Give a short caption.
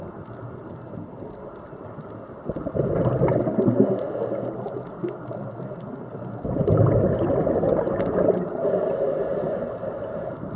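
Scuba diver's breathing heard underwater.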